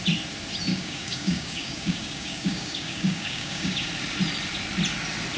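Small square hay baler working: its plunger thumps in a steady rhythm, just under two strokes a second, with faint high chirps and ticks over it.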